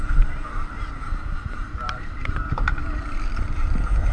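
Boat engine running steadily with wind rumbling on the microphone, and a few sharp clicks about halfway through.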